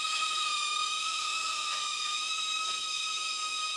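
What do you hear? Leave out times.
Cheerson CX-10 micro quadcopter's four tiny brushed motors and propellers running in flight, a steady high-pitched whine that wavers slightly in pitch as it manoeuvres.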